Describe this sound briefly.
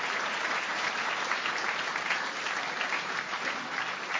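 Audience applauding steadily, dense clapping at the close of a speech.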